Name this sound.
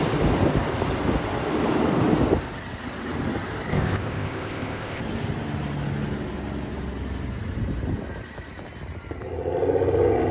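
truck horn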